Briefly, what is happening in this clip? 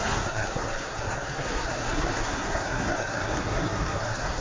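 Motorcycle engine running under way, with steady wind and road noise. The engine pitch rises and falls a few times as the speed changes.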